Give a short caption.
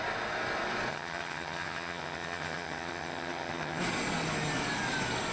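The automatic folding mechanism of a 1972 folding camping trailer runs steadily with a mechanical hum as the trailer body lowers and closes.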